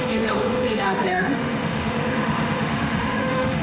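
JCB Teleskid 3TS-8T compact track loader's diesel engine running steadily as the machine turns in place on its rubber tracks, with a steady tone over the engine that stops near the end.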